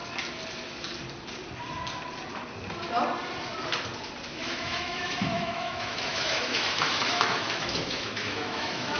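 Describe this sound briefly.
Classroom hubbub: several students talking at once, not close to the microphone.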